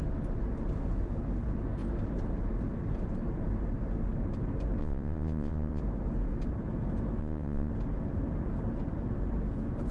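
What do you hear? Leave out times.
Car driving along town streets: a steady low rumble of engine and tyre road noise.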